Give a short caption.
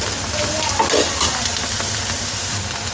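Bánh chưng (sticky rice cake) shallow-frying in a pan, a steady sizzle with scattered pops and crackles.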